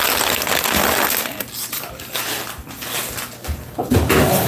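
A foam egg carton with broken eggshells inside being pressed shut and crushed by hand, crackling and crunching, loudest in the first second and then fainter, with another short crunch near the end.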